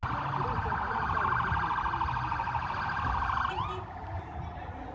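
Police escort siren sounding a fast, pulsing yelp, which breaks into a quick rising sweep a little before four seconds in and then carries on weaker and steadier.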